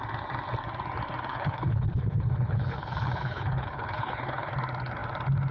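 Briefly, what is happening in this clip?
Scuba diver breathing through a regulator underwater.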